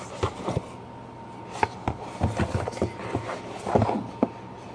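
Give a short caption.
Cardboard recipe box being handled on a wooden table: cardboard rubbing and scraping as the lid comes off and goes back on, with a few knocks as the box is set down.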